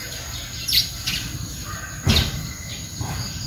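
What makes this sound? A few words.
ambience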